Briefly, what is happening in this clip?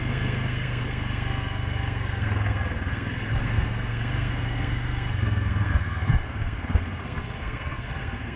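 2019 Suzuki King Quad 750 ATV's single-cylinder engine running steadily while riding, heard from on the machine.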